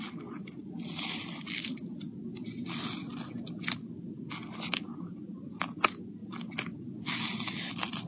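Hands pressing and pulling sticky slime in a plastic tub: soft crackles and pops at irregular intervals, with a few sharp clicks about two-thirds of the way through, over a faint steady hum.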